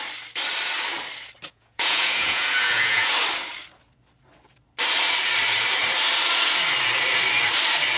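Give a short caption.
Angle grinder grinding unneeded cast mounts off an engine cylinder head, metal on an abrasive disc.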